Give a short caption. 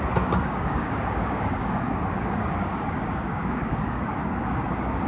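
Steady road traffic on a wide multi-lane city avenue.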